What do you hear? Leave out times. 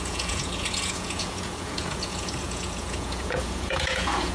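Metal marinade injector being refilled from a bottle of butter marinade.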